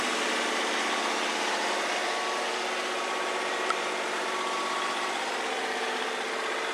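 Sailboat's auxiliary engine running steadily under way, heard from inside the cabin as an even hum. A brief click about three and a half seconds in.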